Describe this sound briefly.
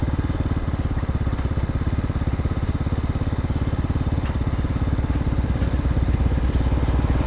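RPS Hawk-X 250 dual-sport motorcycle on the move, its single-cylinder engine running steadily under road noise.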